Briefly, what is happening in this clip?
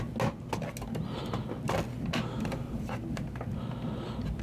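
Plastic wrist rest of a Compaq Presario 1810 laptop being pressed down by hand, its clips snapping into place: a handful of sharp plastic clicks.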